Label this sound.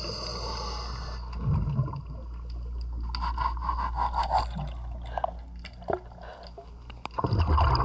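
diver breathing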